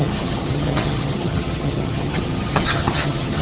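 Scattered brief slaps and scuffs of barefoot sparring, gloved strikes and feet moving on the mat, over a steady background noise. The sharpest pair comes about two and a half seconds in.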